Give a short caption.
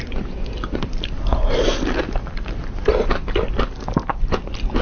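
Close-up mouth sounds of eating a soft, juicy thawed frozen peach: biting, sucking and chewing, with many small wet clicks and a few louder sucks.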